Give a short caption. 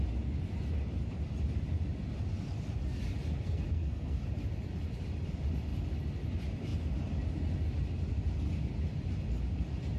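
Open-top freight wagons rolling past at close range. Steel wheels on rail make a steady, heavy rumble, with scattered clacks over the rail joints.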